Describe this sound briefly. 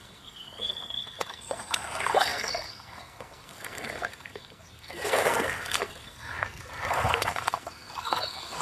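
Small river waves lapping and splashing against the rocks at the water's edge.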